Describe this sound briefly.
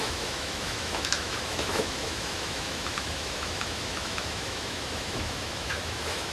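Steady low hiss of background noise.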